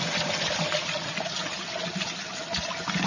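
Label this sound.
pouring water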